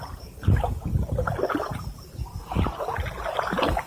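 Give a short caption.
Feet wading through a shallow stream, the water sloshing and splashing irregularly with each step.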